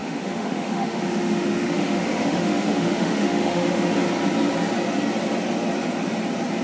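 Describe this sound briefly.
Steady whirring hum of a fan or blower motor.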